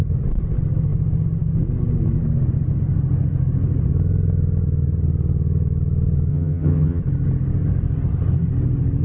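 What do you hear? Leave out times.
Yamaha MT-07 (FZ-07) 689 cc parallel-twin engine running loud and close as the motorcycle is ridden, its pitch easing up and down with gentle throttle changes, with no wind noise.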